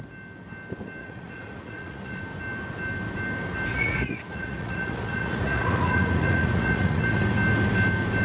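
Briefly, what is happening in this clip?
Covered hopper cars of a BNSF grain train rolling past. The wheels click over the rail joints.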